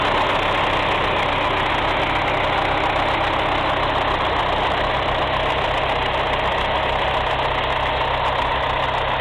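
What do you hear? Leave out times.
Diesel tractor engine running steadily at idle, with no revving.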